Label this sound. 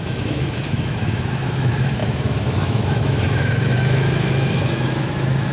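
traffic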